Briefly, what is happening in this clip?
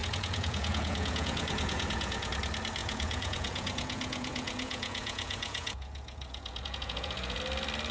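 2011 Chevy Cruze LTZ's 1.4-litre turbocharged four-cylinder engine idling with a rapid, even ticking from the top of the engine.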